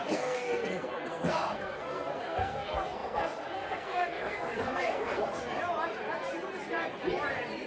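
Indistinct chatter of many people talking at once in a large, echoing room.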